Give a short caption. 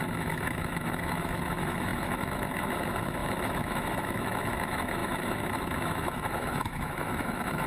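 Polaris RZR side-by-side engine running at a steady pace while driving, heard close up from the vehicle's bumper, mixed with tyre noise on dirt and gravel.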